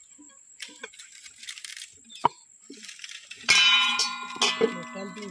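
Metal cooking vessel clanging twice about three and a half seconds in as mayonnaise is scooped into it, each strike ringing on and fading; before that, faint scraping and one sharp tap.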